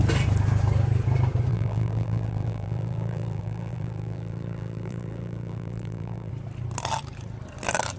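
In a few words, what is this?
eating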